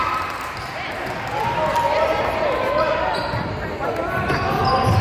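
A basketball bouncing on a hardwood gym floor amid the voices of players and spectators calling out during a game.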